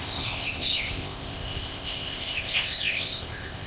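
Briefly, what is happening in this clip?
Forest ambience: a steady high-pitched drone of insects, with scattered short bird chirps.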